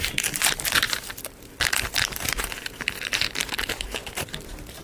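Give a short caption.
Small plastic packaging being crinkled and torn open by hand, in irregular crackling bursts.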